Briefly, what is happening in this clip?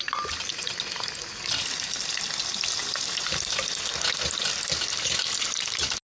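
Boiled potato wedges frying in hot oil in a pot.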